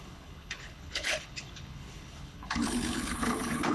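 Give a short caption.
Rotel RCD-930AX CD player's motorised disc tray.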